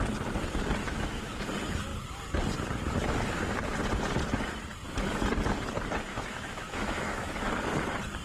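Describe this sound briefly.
Mountain bike riding fast down a dirt trail: wind rushing over the camera's microphone and a steady rumble and rattle from the tyres and bike on rough ground, the level rising and dipping unevenly with the terrain.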